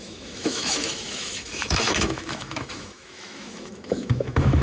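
Knocks and thumps of plastic beehive parts being handled: one sharp knock about two seconds in and a cluster of heavier thumps near the end.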